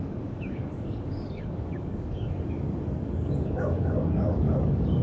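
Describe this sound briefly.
Short, high chirping birdcalls over a steady low outdoor rumble.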